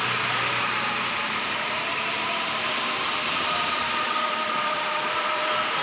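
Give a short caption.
Steady hiss of rain on wet pavement, with large coach buses' diesel engines running low as they pull past and a steady high whine over it.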